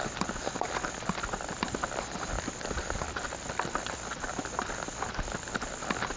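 Hoofbeats of a ridden horse walking on a sandy dirt road, an irregular patter of soft knocks, with one sharper knock about half a second in.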